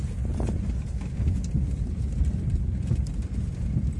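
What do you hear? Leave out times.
Vehicle engine and body rumbling low and steady, heard from inside the cab while driving.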